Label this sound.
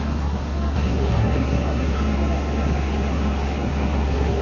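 backup alarm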